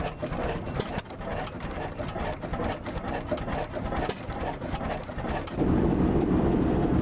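Small hopper-cooled antique flywheel engine running, its valve gear and moving parts making a rapid clatter of clicks. About five and a half seconds in, the sound cuts abruptly to a large Fairbanks-Morse diesel engine running with a steady heavy rumble.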